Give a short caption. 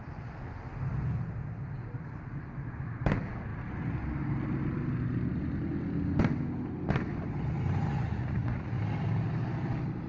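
Aerial fireworks shells bursting, more than a dozen sharp booms at irregular intervals, some in quick pairs, over a steady low background rumble.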